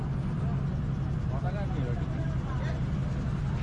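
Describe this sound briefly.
A passenger river ferry's engine running with a steady low drone, under indistinct chatter of passengers.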